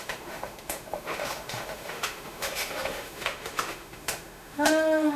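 A heart-shaped metal tin being handled while a cardboard package is pulled out of it: scattered light metallic clicks and taps with cardboard rustling. Near the end, a brief voiced sound that falls slightly in pitch.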